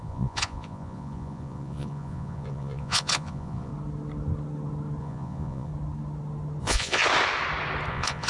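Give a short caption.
Suppressed rifle shots, each a sharp report with an echoing tail.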